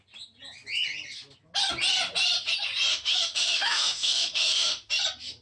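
Macaw squawking loudly: a short call about half a second in, then a run of harsh, raspy screeches for about three seconds that stops near the end.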